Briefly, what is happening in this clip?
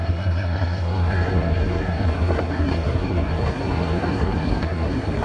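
Broad-gauge passenger train of LHB coaches rolling steadily past on the rails, with a thin high whine over the running noise.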